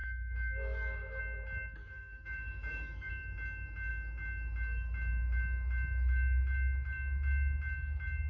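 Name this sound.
crossing bell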